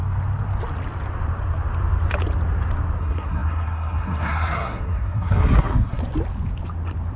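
Shallow creek water gurgling and sloshing under a steady low rumble. Short splashes come near the end as a magnet on a rope is dragged through the water.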